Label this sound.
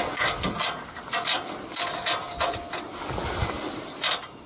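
hammer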